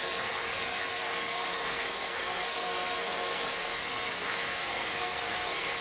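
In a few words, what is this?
leaf blower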